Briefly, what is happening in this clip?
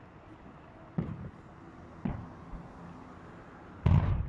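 Aerial fireworks salute.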